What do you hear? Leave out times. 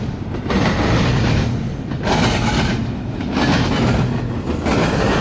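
Norfolk Southern freight train passing close by.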